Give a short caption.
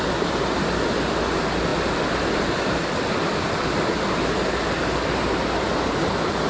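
River rapids and a small falls rushing over boulders: a steady, unbroken rush of water.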